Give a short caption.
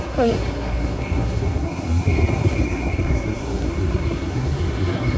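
A commuter train passing along the tracks.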